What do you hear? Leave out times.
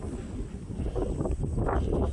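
Wind buffeting the microphone: an uneven low rumble that rises and falls with the gusts.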